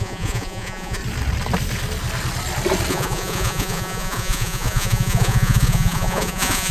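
Water running from a garden hose and splashing onto the grass at the tip of a drinking elephant's trunk, over a steady pulsing low rumble. A short, louder hiss comes near the end.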